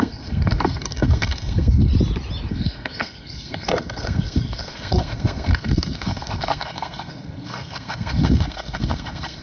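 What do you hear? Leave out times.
Coarse granular bonsai soil crunching and clicking as it is pressed and worked into a small pot around a pine's roots, with irregular knocks and thumps from the handling.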